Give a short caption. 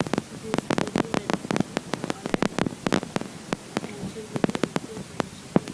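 Handling noise close to the microphone.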